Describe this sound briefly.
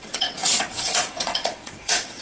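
Hand-lever cigarette tube filling machine being worked.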